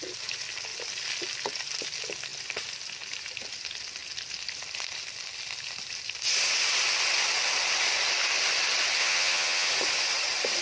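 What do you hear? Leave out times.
Garlic, chili and aromatics sizzling in oil in a steel wok, with scattered clicks and scrapes of a metal spoon stirring against the wok.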